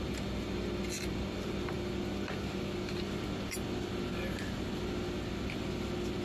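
Steady low machine hum with a couple of fixed tones, over which a handful of light clicks and taps sound at irregular intervals as hand tools are handled at a milling machine's spindle and drill chuck.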